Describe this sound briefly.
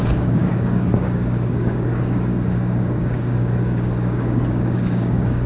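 Aquarium pump humming steadily over a low rush of circulating water.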